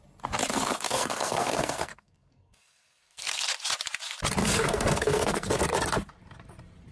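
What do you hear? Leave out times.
Car tyre rolling over and crushing plastic cups of coloured liquid and aluminium soda cans: three separate bursts of cracking, crackling plastic and crumpling cans.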